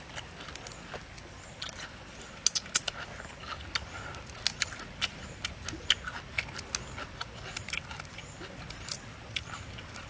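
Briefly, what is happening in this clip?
Close-up eating sounds from a person peeling and eating cooked shrimp by hand: irregular crackles of shell being broken and picked apart, with chewing and mouth noises, many short clicks, some louder than others.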